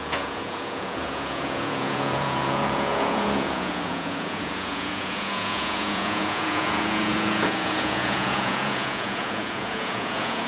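Road traffic: cars driving past with engine and tyre noise that swells and fades twice, along with a couple of short sharp clicks.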